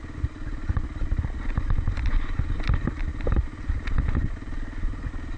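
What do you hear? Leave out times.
Dirt bike engine running at a steady low speed on a downhill trail, with frequent sharp knocks and rattles from the bike jolting over rough ground. The knocks come in several louder clusters.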